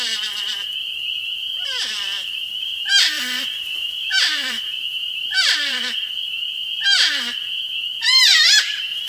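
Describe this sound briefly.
Porcupine in a tree screaming in a long series of cries, which the uploader takes for the noise it makes while masturbating.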